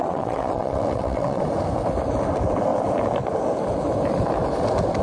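Skateboard wheels rolling steadily over rough pavement, a continuous rumble, with a few sharp clicks near the end.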